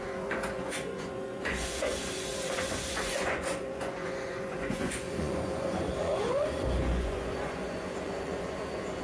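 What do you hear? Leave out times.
Mazak Integrex 40 CNC multitasking turning center running.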